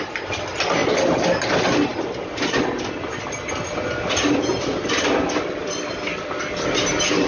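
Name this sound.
stamping press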